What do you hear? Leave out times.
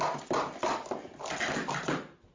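Hard plastic sport-stacking cups clattering in fast runs of taps and clicks as they are stacked up and down on a mat.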